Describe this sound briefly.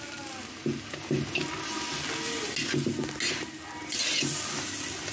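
Vegetables sizzling in a wok while a metal spatula stir-fries them, scraping and clicking against the pan at irregular intervals.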